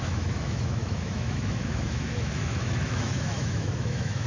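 A steady low rumble with an even hiss over it, holding the same level throughout.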